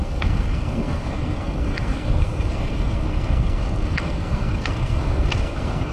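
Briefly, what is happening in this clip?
Geese honking, short calls scattered through, over a steady low rumble of wind and tyres from a moving bicycle.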